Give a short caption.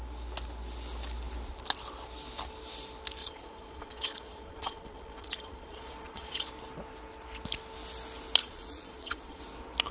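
Close-miked chewing of a double cheeseburger: wet mouth clicks and smacks of a person eating, over a faint steady hum.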